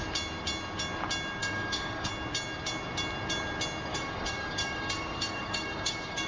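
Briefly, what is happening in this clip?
Railroad grade-crossing bell ringing steadily over the low rumble and clanks of a BNSF intermodal train's well cars rolling slowly past and coming to a stop.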